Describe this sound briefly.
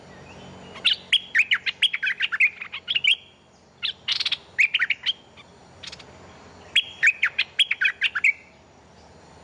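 Streak-eared bulbuls calling.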